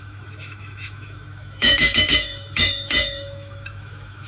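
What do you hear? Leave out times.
A metal spoon knocking and scraping against a stainless steel pressure cooker and a ceramic bowl as ghee is spooned into the pot.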